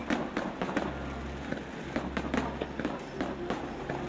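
Irregular sharp cracks and pops, about three a second, over a steady low hum.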